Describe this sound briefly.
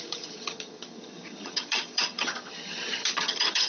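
Ridgid OO-R ratcheting hand pipe threader cutting threads on half-inch black iron pipe.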